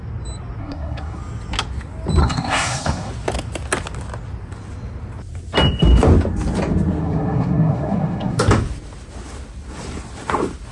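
Clicks and a brief hiss as an NFC card is tapped on a SwitchBot Lock Pro retrofit smart lock, then a short high beep and a heavy clunk as a car door is pulled open, followed by rustling and a few more clicks as someone climbs into the car.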